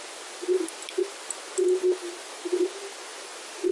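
Steady hiss from a streaming microphone's noise floor, before noise suppression is switched on, with a few faint short low sounds and a single small click about a second in.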